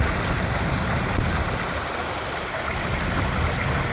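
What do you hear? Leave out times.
Water running steadily over a rock ledge into a pond, a small cascade splashing and rushing.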